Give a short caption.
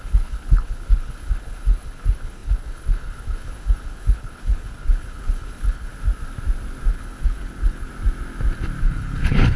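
Irregular low buffeting on the microphone.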